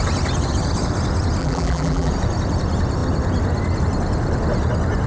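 Steady wind rumble buffeting the microphone: a low, even noise with no rhythm.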